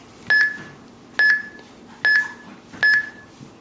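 Four short, high beeps about a second apart, each starting with a click, as keys are pressed on the keypad of an Arduino-based rocket launch controller: the controller's key-press feedback while a launch code is typed in.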